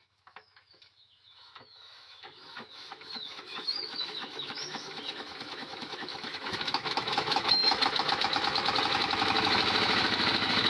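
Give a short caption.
Small single-cylinder diesel engine being started.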